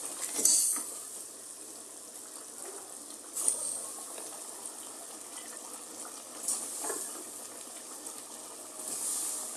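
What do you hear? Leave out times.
Curry sizzling steadily in a pressure cooker on a gas flame as slices of tinda (round gourd) are dropped in and turned with a wooden spoon.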